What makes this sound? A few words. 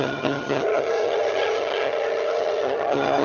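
steam locomotive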